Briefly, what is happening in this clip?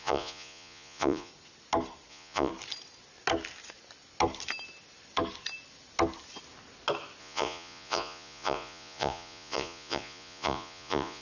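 Repeated chopping strikes.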